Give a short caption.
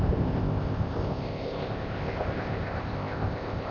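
Churning whitewater rushing out of a drainage pump's outflow into a canal: a steady, kinda loud rush of turbulent water.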